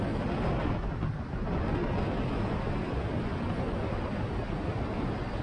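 Steady wind rushing over the microphone of a motorcycle underway, mixed with the bike's engine and road noise.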